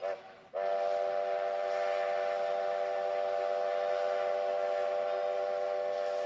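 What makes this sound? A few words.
steam whistle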